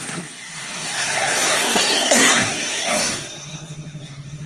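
A person coughing, sharpest about two seconds in with a smaller cough about a second later. After that an engine runs in the background with an even pulsing beat.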